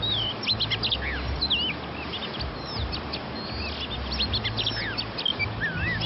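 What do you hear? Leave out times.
Oriental magpie-robins calling and singing: a continual run of short, high chirps and quick whistled notes.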